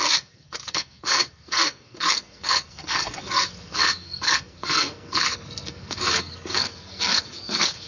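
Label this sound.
scraper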